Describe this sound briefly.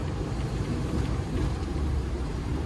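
Hong Kong double-decker electric tram running, heard from on board: a steady low rumble of the car on its rails.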